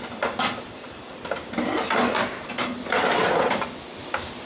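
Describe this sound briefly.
Hands handling a white wire storage basket and folded cotton kitchen towels. Several soft swells of cloth rustling come with scattered light clicks and taps as the wire basket knocks against the wooden shelf.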